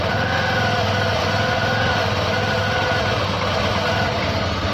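TVS Jupiter BS6 scooter's single-cylinder engine idling at the exhaust, heard close up, with a slight unevenness in its note. This is the low-speed misfire the scooter is being checked for.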